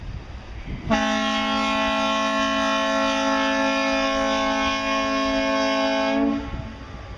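A single long, steady horn blast, several pitches sounding together as a chord, starting about a second in and lasting about five seconds before cutting off.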